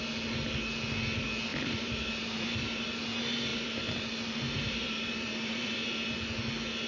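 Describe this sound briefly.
Electric hand mixer running steadily at one speed, its steel beaters whirring through thick jalebi batter in a metal bowl.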